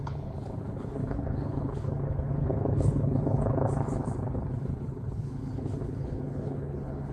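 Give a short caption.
Street noise: a steady low engine-like hum.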